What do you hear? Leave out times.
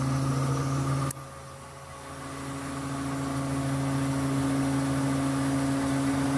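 Mobile crane's engine running steadily, heard from inside the operator's cab while it holds a one-ton load on the hook.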